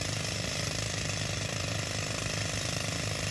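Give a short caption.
Pneumatic rock drill hammering steadily into hard rock, its air fed by a tractor-driven air compressor: a loud, continuous rapid rattle.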